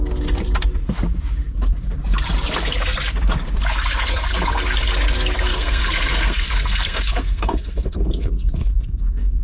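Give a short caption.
Hands and tools clicking, knocking and scraping on a submersible sump pump, its pit lid and corrugated discharge hose while the check valve is being taken out.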